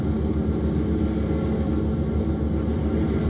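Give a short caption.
Bandit Intimidator wood chipper running steadily under load as it chips brush, its engine a constant drone with a low rumble and a few faint clicks.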